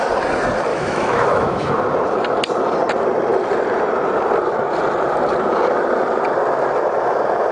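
Skateboard wheels rolling on asphalt with a steady, even rumble, and a couple of light clicks about two and a half seconds in.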